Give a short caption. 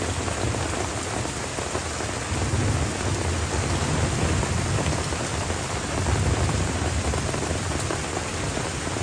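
Tropical summer thunderstorm: steady rain falling on forest.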